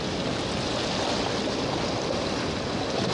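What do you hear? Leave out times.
Sea waves washing against the shore: a steady wash of surf.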